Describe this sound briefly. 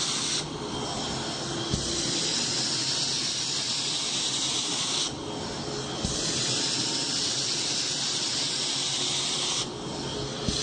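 Hot water extraction machine cleaning upholstery: a loud, steady hiss of spray and suction through a stainless steel upholstery hand tool over a running vacuum motor.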